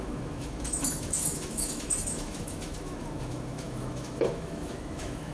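Plastic squeeze bottles of sauce and dressing being squeezed: several short, sputtering squirts about a half to two seconds in, then a single sharp click a little later.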